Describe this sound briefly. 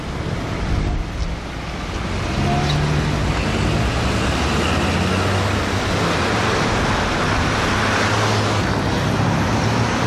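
Road traffic and a tram going by on a street with tram tracks.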